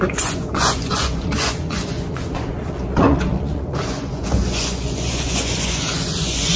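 Trigger spray bottle of surface cleaner squirted in a quick run of strokes, a few a second, then a paper towel wiping the counter with an even hiss, over a steady low hum.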